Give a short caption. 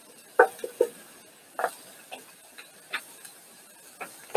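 Irregular light knocks and clicks of a wooden spoon against a cast-iron Dutch oven while diced vegetables are stirred in it.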